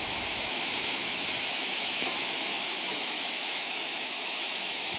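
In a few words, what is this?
smoke bomb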